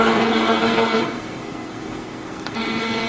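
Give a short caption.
CNC plasma table's y-axis stepper motor jogging slowly on its old 2-microstep drive.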